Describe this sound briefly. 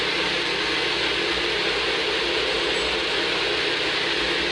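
NutriBullet personal blender motor running as it blends a banana-and-blueberry smoothie.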